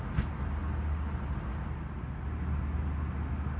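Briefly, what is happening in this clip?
Steady cabin noise of an Airbus A320 airliner in flight: a constant rush of airflow and engine drone.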